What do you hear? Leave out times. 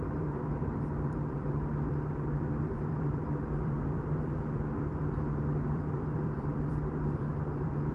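Jet airliner cabin noise: a steady drone of engines and airflow, heard from inside the passenger cabin, with a steady low hum running through it.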